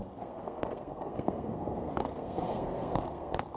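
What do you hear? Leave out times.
New Year's Eve fireworks going off.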